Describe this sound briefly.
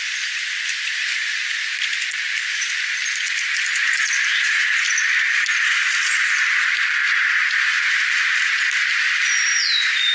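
Scrub jays and other songbirds pecking and rummaging in seed on gravel: many small sharp clicks and ticks.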